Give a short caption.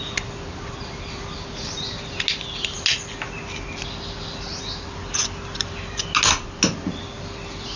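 Sharp metallic clicks and snaps from a small screwdriver prying the pressed-steel dust shield off a sealed ball bearing, in several short clusters.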